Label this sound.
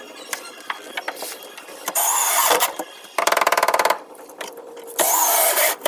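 cordless drill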